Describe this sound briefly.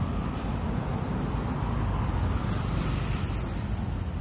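Large diesel coach engines: a bus pulls away with a heavy low rumble.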